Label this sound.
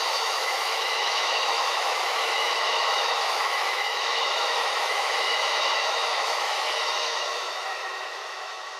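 train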